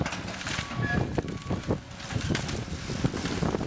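Cat hydraulic excavator tearing into a pile of demolition debris: its diesel engine runs under load while the bucket crunches and cracks splintered wooden timbers and rubble, giving many sharp snaps and knocks over a low rumble.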